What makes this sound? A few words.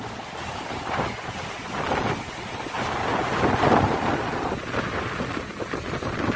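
ocean waves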